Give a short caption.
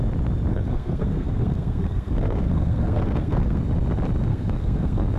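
Electric RC car with an upgraded motor and ESC driving on asphalt: loud rough rumble of tyres and wind on its onboard mic under a high, steady electric motor whine.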